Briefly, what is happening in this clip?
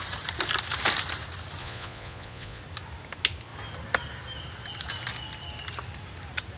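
Dry nipa palm fronds and litter rustling and crackling as hands work at the base of a nipa fruit cluster.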